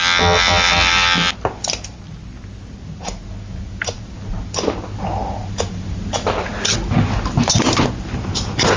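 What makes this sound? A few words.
hair trimmer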